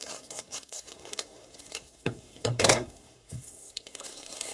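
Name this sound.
plastic mailer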